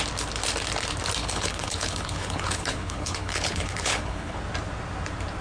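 Plastic snack wrapper crinkling and tearing as a packaged pastry is unwrapped: a run of faint crackles that stops about four seconds in.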